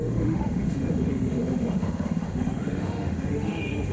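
A vehicle engine running steadily under several people talking in the street. There is a brief high beep near the end.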